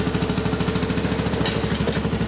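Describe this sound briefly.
ATV engine running as the quad pulls out.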